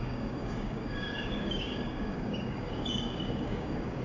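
Metro train running along the platform: a steady rumble, with high wheel squeals coming and going.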